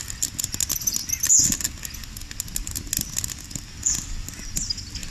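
Newly lit kindling fire of paper and split firewood crackling, with scattered small pops and clicks and one louder pop about one and a half seconds in.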